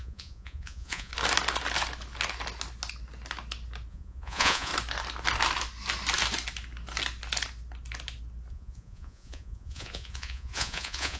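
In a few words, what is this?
plastic bag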